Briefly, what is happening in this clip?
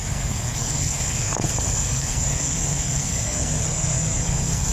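Steady high-pitched insect drone over a low outdoor rumble.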